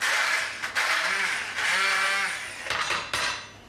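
Hand-held stick blender pureeing soft roasted beetroot in a jug, run in bursts, its motor pitch rising and falling as it works through the beetroot. About three seconds in come two sharp knocks, and then the blender stops.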